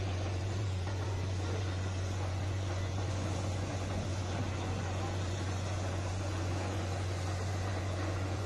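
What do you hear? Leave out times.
Truck-mounted borewell drilling rig running with a steady, loud drone and a rushing hiss, as water and slurry are blown out of the borehole.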